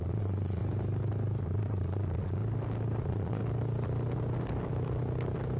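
Small motorbike engine running steadily at cruising speed, heard from on the bike, with road noise underneath.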